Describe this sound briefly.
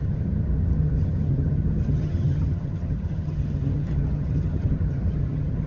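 Steady low rumble of a car driving on a rain-wet road.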